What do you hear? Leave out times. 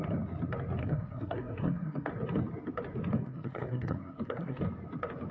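Water-drop kadi making machine, a mechanical wire-forming machine, running continuously: a fast, steady clatter of repeated forming strokes over a steady hum.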